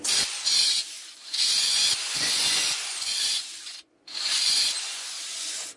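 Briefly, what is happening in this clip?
Angle grinder grinding steel cutlery in several short bursts, its hiss coming and going with brief drops between passes.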